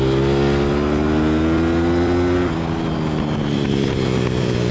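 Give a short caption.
Pit bike engine at full riding load on a track, its pitch repeatedly climbing as it accelerates and dropping away each time it slows for a corner.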